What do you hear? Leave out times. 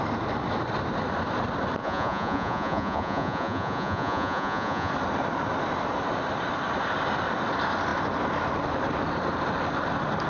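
Freight cars of a long mixed freight train rolling past close by: a steady rumble of steel wheels on the rails.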